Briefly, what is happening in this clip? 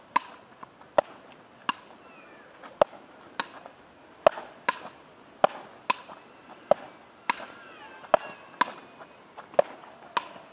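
A frescobol-style rally.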